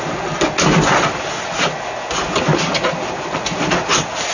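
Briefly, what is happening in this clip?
Cardboard box flaps being pulled open and handled: a string of sharp knocks and rustles.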